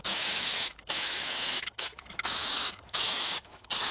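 Power ratchet spinning out the 12 mm oil pan perimeter bolts, running in short bursts of about half a second to a second each, with brief pauses between bolts.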